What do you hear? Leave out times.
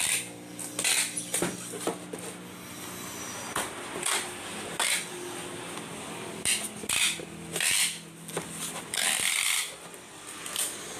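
Packing tape being pulled off a handheld tape dispenser gun and pressed onto a cardboard box.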